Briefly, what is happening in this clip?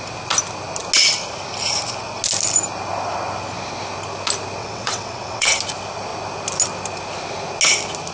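Copper-tipped knapping tool clicking against the edge of a Florida coral biface as platforms are ground and set up.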